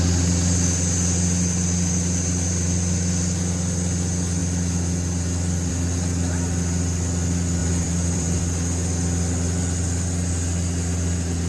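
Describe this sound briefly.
Truck engine running steadily under way, heard from inside the cab as a continuous low hum.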